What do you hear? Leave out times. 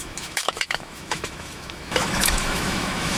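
Hatchet blade striking and splitting small pieces of firewood on a log chopping block: a string of sharp, irregular knocks and wood cracks.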